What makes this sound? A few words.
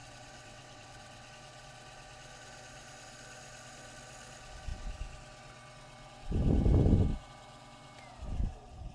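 lathe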